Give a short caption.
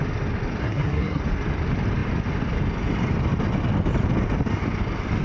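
Motorcycle riding along a road: wind rushing over the microphone mixed with the engine running at steady speed, a dense, even noise.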